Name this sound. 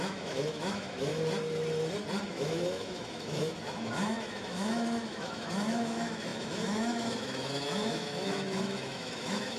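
motocross bikes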